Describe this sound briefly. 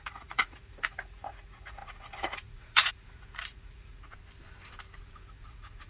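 Irregular small clicks and short scrapes of a T8 Torx screwdriver backing the screws out of a Dyson DC24's brushroll housing, with screws and the tool being handled. A faint steady hum sits underneath.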